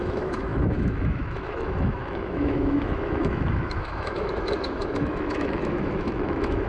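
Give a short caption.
A small electric motor whining, its pitch shifting up and down, over a heavy rumble of wind on the microphone and scattered sharp rattling clicks.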